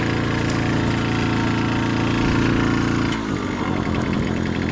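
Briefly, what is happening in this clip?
Small 50 cc motorcycle engine running steadily.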